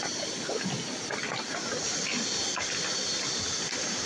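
Steady rush of river water, with scattered light clicks of wet river pebbles knocking together as they are shifted by hand.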